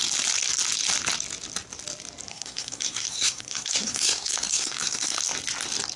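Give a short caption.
Clear plastic bag crinkling and rustling as it is handled and unwrapped from around a small object, in irregular spells with a few short pauses.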